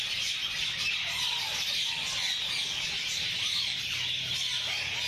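Many caged birds chirping and squawking together in a continuous din, with a few separate calls standing out, over a steady low hum.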